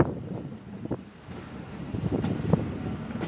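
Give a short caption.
Passenger coaches of a train rolling past close by, with a steady rumble and wheels clicking over the rail joints.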